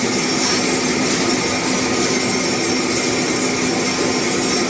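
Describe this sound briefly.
Homemade drum coffee roaster running with a steady mechanical whir and hum while roasted coffee beans pour from its drum into a metal cooling tray and rattle as they are stirred.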